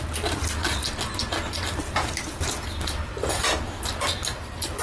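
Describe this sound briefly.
Close-miked eating sounds of someone eating rice and curries by hand: wet chewing, lip smacks and irregular sharp mouth clicks.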